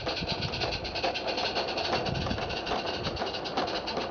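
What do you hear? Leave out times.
Live-steam 16mm-scale model steam locomotive chuffing with rapid, even exhaust beats as it passes, with its train of small goods vans rolling and clattering along the garden track.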